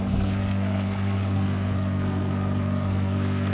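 Small outboard motor on an inflatable boat running at a steady cruising speed, its note holding one even pitch throughout.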